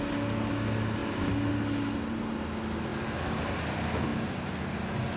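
Cat 395 excavator's diesel engine running steadily under load as the boom swings and the skeleton bucket dumps wet rock.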